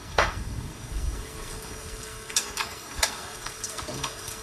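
Hot oil sizzling steadily as sliced potatoes and eggs fry in pans, with a few sharp clicks over it and a faint steady hum underneath.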